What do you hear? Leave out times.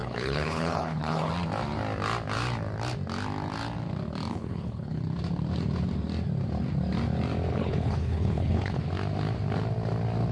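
Several dirt bike engines revving unevenly under load as the bikes climb a steep, muddy slope, their pitch rising and falling with the throttle.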